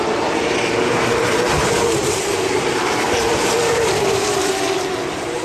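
Late model stock car's V8 engine running at racing speed, its pitch rising and falling slightly.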